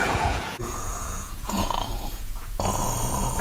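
A man snoring softly in his sleep.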